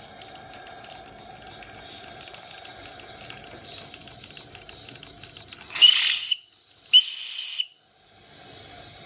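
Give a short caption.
Live-steam model twin-cylinder steam engine running.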